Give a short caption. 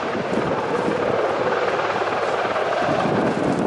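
Steady drone of aircraft engines running, with no clear pitch.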